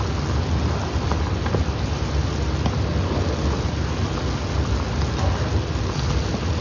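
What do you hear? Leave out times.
Marsala cream sauce bubbling at a boil in a cast-iron skillet, a steady hiss.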